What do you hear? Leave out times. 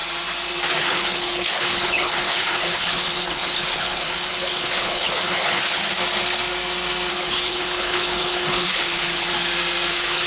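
Hidro-mak rear-loader garbage truck on a Ford Trucks chassis working its bin lifter.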